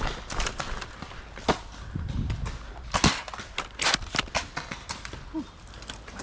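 Footsteps of someone moving fast on outdoor ground: a string of irregular thuds and clatters over a steady low rumble.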